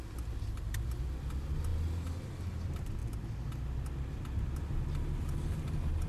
koeln, inside car at traffic light
sounds inside ford fiesta.
recorded june 20th, 2008.
project: "hasenbrot - a private sound diary"